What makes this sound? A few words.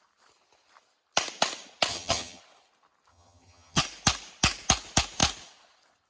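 pistol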